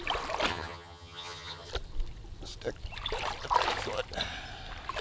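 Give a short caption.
Water sloshing and splashing around a person's legs and walking stick as they wade slowly through deep, still swamp water, in uneven strokes.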